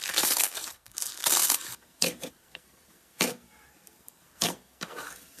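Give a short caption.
Hands squishing and kneading slime.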